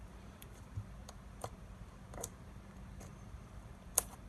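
Glittery slime with blue tack mixed in being pressed and kneaded by fingers, giving faint, scattered clicks and small pops, with one sharper click about four seconds in.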